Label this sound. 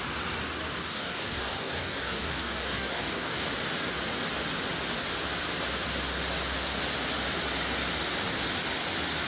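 fountain firework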